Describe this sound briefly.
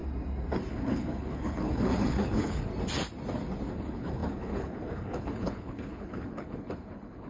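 BNSF diesel locomotives running light, with no cars, pass close by: a heavy engine rumble with the wheels clicking over the rails.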